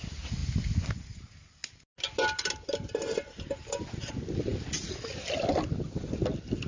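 A small metal pot with a wire handle is dipped into shallow lake water at the edge of the ice, and water gurgles and splashes into it as it fills. A sharp knock about two seconds in is the loudest sound.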